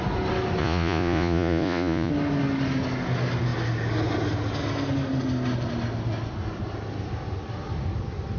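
KAI KT-1B Woongbi turboprop trainer flying past, its propeller and engine note falling steadily in pitch for about six seconds as it goes by, then settling into a steady drone.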